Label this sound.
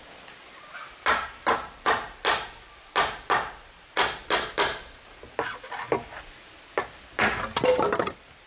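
hammer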